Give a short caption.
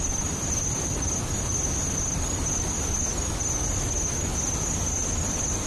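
Crickets chirping: a steady, pulsing high trill over a faint low background rumble.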